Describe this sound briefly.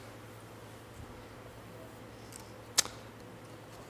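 A tablet or binder set down on a small wooden table.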